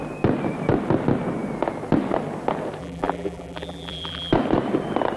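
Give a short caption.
Mascletà.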